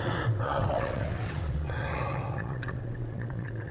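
A man breathing close to the phone's microphone, two soft breaths in the first second, followed by faint ticks and rustles of the phone being handled over a low steady hum.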